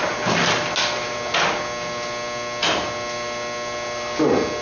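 Steady electrical mains hum, with a few sharp clicks and knocks and one short duller sound near the end.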